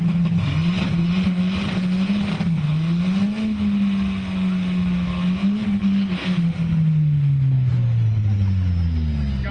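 Hybrid-turbo Ford Fiesta ST four-cylinder held at high revs during a front-wheel burnout, the revs wavering up and down while the tyres spin. Over the last three seconds the revs fall steadily.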